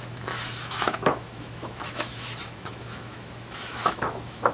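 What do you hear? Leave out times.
Pages of a large hardcover photobook being turned one after another: a series of short paper rustles and swishes as hands lift and flip the heavy pages and smooth them flat.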